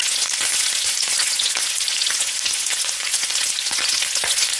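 Bacon frying on a flat-top griddle: a steady sizzle with many sharp, irregular pops and crackles.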